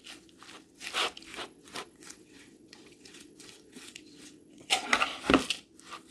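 A metal spoon tossing chopped fresh lettuce and herbs with sour cream in a plastic bowl: repeated crunchy rustling strokes of the leaves and spoon, loudest about five and a half seconds in and again near the end.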